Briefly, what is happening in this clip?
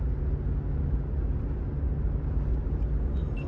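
Steady low road and engine rumble heard from inside the cabin of a diesel Mitsubishi Pajero cruising on a highway.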